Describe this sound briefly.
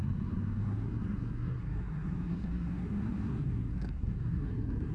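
Yamaha V Star 1300 V-twin pulling away from a stop and accelerating up through the gears.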